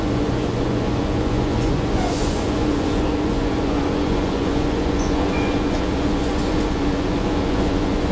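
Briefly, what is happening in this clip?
Interior drone of a New Flyer XDE40 diesel-electric hybrid bus (Cummins L9 engine, Allison EP40 hybrid drive): a steady hum with a held tone while the bus stands.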